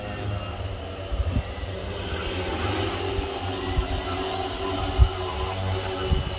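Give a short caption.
Propellers of a 1200 mm six-rotor drone droning as it hovers and manoeuvres low overhead.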